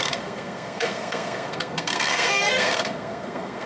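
Handling noise at a lectern laptop: two sharp clicks about a second apart, then a creak lasting about a second that rises in pitch in small steps.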